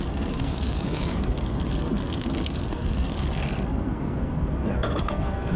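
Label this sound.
pouring water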